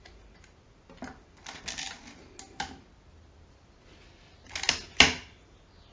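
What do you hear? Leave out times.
Schubert DRV mechanical calculator clicking and clacking as its carriage is stepped along and its mechanism worked during a division.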